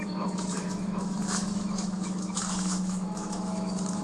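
Foil wrapper of a baseball card pack crinkling and tearing in short scrunches as it is pulled open by hand, over a steady low hum.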